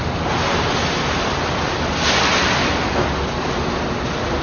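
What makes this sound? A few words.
factory machine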